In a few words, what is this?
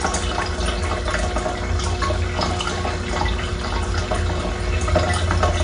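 water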